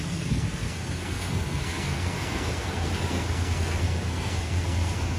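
Motorboat engine running with a steady low hum that grows stronger about halfway through, over water wash and wind on the microphone.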